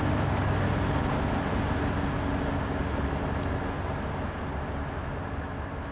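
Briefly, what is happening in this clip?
A low, steady rumble of a passing vehicle with a faint hum running through it, slowly fading away.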